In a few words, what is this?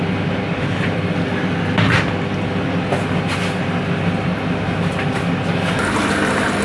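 simmering pot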